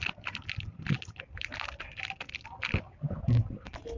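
Thin clear plastic bag crinkling and crackling irregularly as fingers turn it over.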